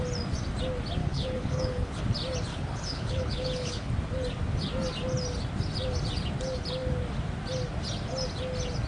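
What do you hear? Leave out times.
Small birds chirping busily in quick high chirps.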